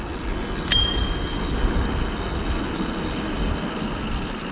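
A bicycle bell rung once about half a second in, a bright ding that rings on for about half a second. Under it runs the steady low rumble of wind and tyre noise from the moving bike.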